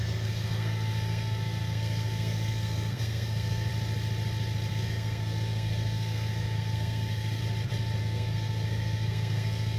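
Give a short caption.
LBZ Duramax 6.6-litre V8 turbo-diesel idling steadily at the tailpipe just after a −18°F cold start, still stone cold and running rough, not yet firing cleanly while it puffs white smoke.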